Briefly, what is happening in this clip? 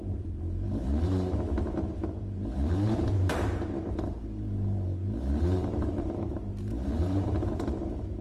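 Golf Mk6 GTI's turbocharged four-cylinder through a new BullX exhaust, blipped repeatedly with sharp pops and cracks as the revs drop.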